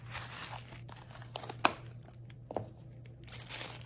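Tissue paper crinkling and rustling as it is handled, with a sharp click a little under two seconds in and a softer one near three seconds.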